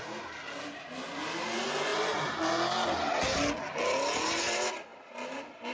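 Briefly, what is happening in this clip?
A car being driven hard with its tyres screeching, the engine revving again and again, each rev rising in pitch, with a few loud thumps.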